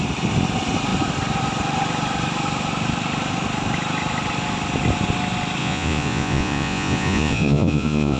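Motorcycle engine running steadily while riding along a dirt road, with wind and road rumble on the microphone.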